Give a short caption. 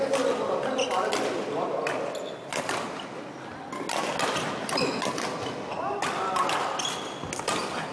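Badminton rackets hitting shuttlecocks over and over in a feeding drill.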